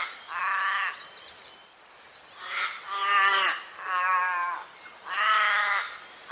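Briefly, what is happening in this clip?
Forest raven (Corvus tasmanicus) calling.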